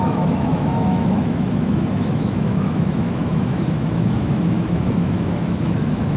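Outdoor ambience: insects keep up a steady high trill, with a few faint short chirps over a low background rumble.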